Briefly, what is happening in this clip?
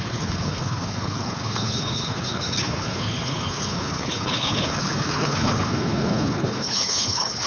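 Busy road traffic heard from a moving vehicle: a steady run of engine and road noise.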